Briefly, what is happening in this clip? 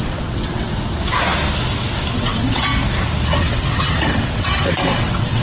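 Chopped onion sizzling in butter in a frying pan while a metal spoon stirs it, scraping and knocking against the pan.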